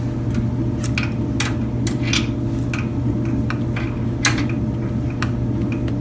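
Scattered light metallic clicks and ticks of a wrench working the valve adjuster lock nut on a VW air-cooled engine's rocker arms, spaced irregularly about one or two a second, over a steady low hum.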